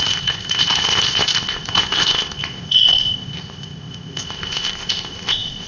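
Plastic packaging crinkling and rustling as RC car parts are handled, then two short high pings that fade quickly, the first about two and a half seconds in and the loudest, the second fainter near the end.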